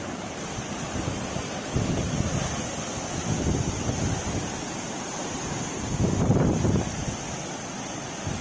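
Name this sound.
waterfall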